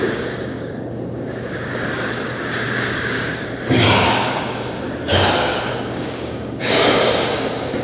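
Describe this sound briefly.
A man breathing hard after an ab-roller set.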